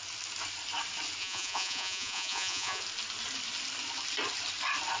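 Eggs and onions sizzling faintly in a pan while a steel slotted spatula scrapes and taps against it as the eggs are cut up and turned. Two sharper knocks come near the end.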